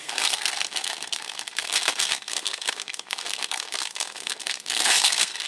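Thin clear plastic packaging bags crinkling and rustling as hands handle and pull apart bagged knit beanies. The crackling is dense and continuous, with its loudest burst about four and a half seconds in.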